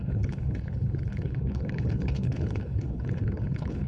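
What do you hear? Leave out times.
Car interior noise while driving slowly over a rough dirt road: a steady low rumble of engine and tyres, with scattered small clicks and rattles.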